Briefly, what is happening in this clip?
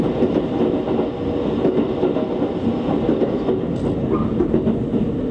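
Cabin running noise of a JR Kyushu 787-series electric express train at speed, heard from inside the passenger car: a steady low rumble of wheels on rail with scattered faint clicks.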